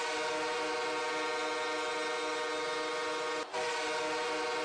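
Loud horn blast of several steady tones sounding together. It starts abruptly, breaks off for a moment about three and a half seconds in, then carries on.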